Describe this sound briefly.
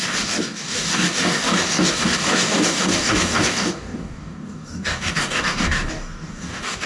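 A small part being scoured by hand with a green abrasive pad.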